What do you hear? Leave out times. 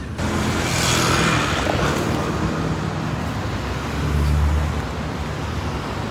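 Street traffic.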